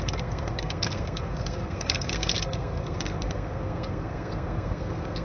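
Light clicks and crackles of a snack bar being bitten and chewed in its crinkly wrapper, thinning out after about three seconds, over a steady low hum in a car cabin.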